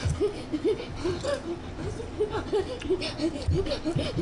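A person laughing: a long run of short, high laugh pulses, about three or four a second. Two low thumps come near the end.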